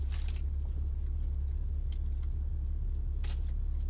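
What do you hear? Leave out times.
Steady low rumble of a car cabin.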